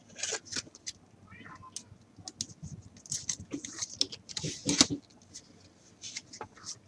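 A trading card and a clear plastic sleeve being handled: a card is slid into the sleeve with irregular light clicks, scrapes and plastic rustles, busiest in the middle and near the end.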